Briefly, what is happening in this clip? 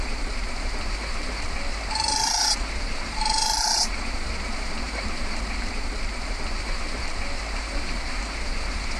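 Satin bowerbird giving short, harsh, buzzy calls in two pairs.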